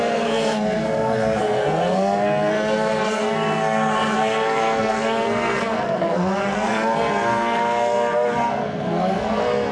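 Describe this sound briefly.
Several racing boats' engines running flat out together at high revs, their pitches sweeping down and back up several times as the boats pass.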